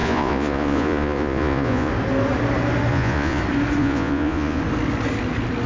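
Steady city traffic noise with a low vehicle hum, slowly fading.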